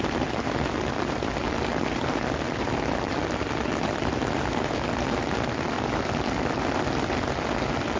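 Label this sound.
rain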